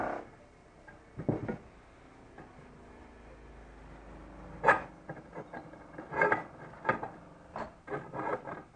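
Knocks and clinks of a steel pin being worked through the drilled holes of a thick steel box section during a test fit. There are a few knocks about one and a half seconds in, then a run of them from about four and a half to eight and a half seconds in. A short pitched hum stops under half a second in.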